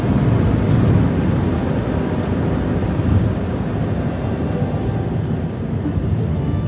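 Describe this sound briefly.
Steady road noise inside a moving car's cabin: tyres on a snowy highway with a low drone and strong wind rushing against the car.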